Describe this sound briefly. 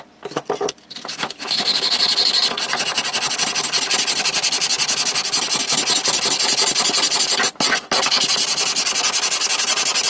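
Hand sanding of the wooden filler blocks and frames of a model ship hull: sandpaper rasping in quick back-and-forth strokes, with a few short pauses.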